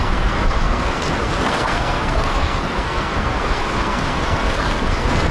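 Snowy River running: a steady rush of flowing water.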